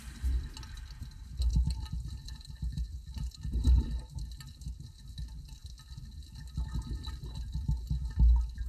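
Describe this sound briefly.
Water noise picked up by a camera underwater: a muffled low rumble with soft pulses.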